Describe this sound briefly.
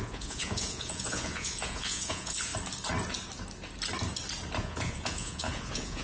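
Close-up eating sounds: chewing with wet mouth smacks, and fingers squishing and mixing rice into chicken curry on a plate. The sounds come as a string of short, irregular wet clicks.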